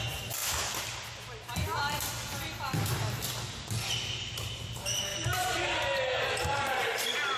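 Indoor badminton hall between rallies: sneakers squeaking on the court surface, a few sharp clicks and low thuds of play and footsteps, and players' voices over a steady low hum of the hall.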